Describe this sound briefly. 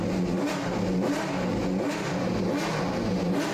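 March 88B F3000 car's V8 racing engine running at a lumpy idle.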